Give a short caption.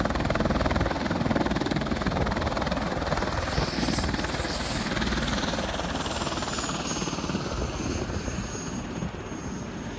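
Tour helicopter running on the ground with its rotor turning.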